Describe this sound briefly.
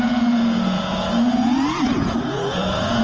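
Four brushless motors of a 5-inch FPV freestyle quadcopter (Apex Racing Hornet 2306.6 2555KV motors with HQ Ethix P3 props), heard from its onboard camera.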